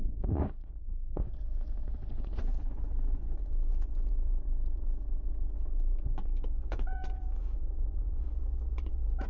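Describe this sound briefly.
GM Daewoo Winstorm's engine idling, a steady low hum heard from inside the cabin.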